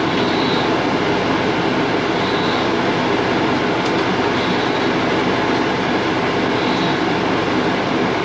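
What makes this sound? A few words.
siren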